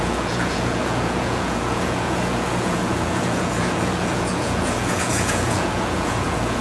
Catalpa Ave, Flushing, NY, USA - Tina's Laundromat
Laundromat ambience in Ridgewood, Queens.